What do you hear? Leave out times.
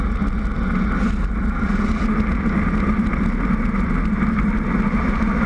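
Steady rush of wind buffeting an action camera's microphone as a bicycle descends a mountain road at speed, a constant deep rumble with a hissing edge.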